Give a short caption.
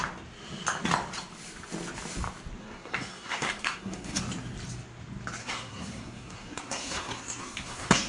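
Footsteps on a loose rock and rubble floor: irregular crunching, with stones clacking underfoot.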